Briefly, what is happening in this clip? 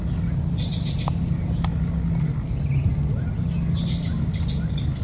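Outdoor marsh ambience: a steady high-pitched drone over a low hum, with a few sharp clicks and small rustles while a baby monkey forages in shallow water among the grass.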